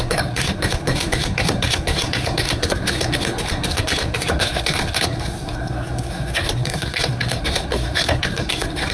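A deck of oracle cards being shuffled by hand: quick, dense card clicks and flicks, thinning out for a couple of seconds past the middle, then picking up again near the end.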